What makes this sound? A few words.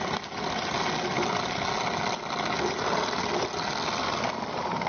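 chicken plucker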